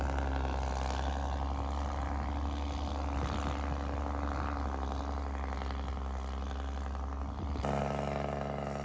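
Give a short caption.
Claas tractor engine pulling hard under load, drawing a multi-furrow reversible plough through the soil: a steady engine drone.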